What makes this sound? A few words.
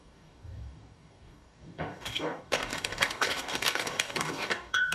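knife and bowl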